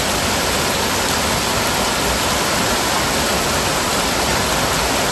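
Steady rain falling, an even, continuous hiss with no separate drops or breaks.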